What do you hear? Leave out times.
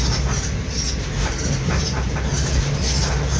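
Inside a moving train carriage: the steady rumble of the train running, with frequent clattering and rattling from the wheels and carriage.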